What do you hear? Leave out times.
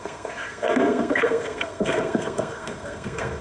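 African lovebirds in a wire cage giving scattered short chirps, mixed with small clicks.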